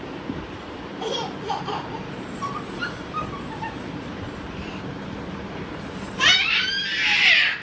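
A young child laughing loudly for about a second and a half near the end, after a few faint, short vocal sounds.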